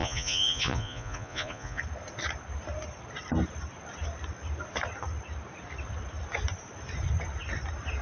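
Scattered light knocks and scuffs of a rough wooden fence stake being handled and stood in a freshly dug hole in damp soil, with one sharper knock about three and a half seconds in. A steady high insect drone runs underneath.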